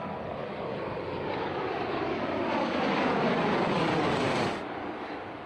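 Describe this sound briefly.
Bell Boeing MV-22 Osprey tiltrotor flying a low pass, its proprotors and engines growing steadily louder as it comes overhead.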